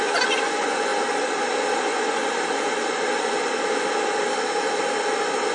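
Laser engraving machine running steadily as it engraves a metal Zippo lighter: an even whirring hiss with a few steady tones, and a faint tick about half a second in.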